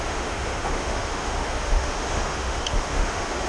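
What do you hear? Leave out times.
River current rushing steadily over a rocky riffle.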